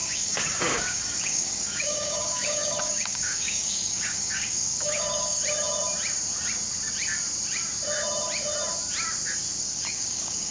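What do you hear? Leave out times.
Outdoor bird and insect ambience: a steady high insect drone with scattered short bird chirps.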